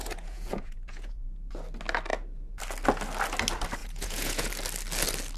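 Handling of a cardboard box and its thin white wrapping close to the microphone: a few light rustles and scrapes in the first half, then denser crinkling of the wrapping from about halfway through.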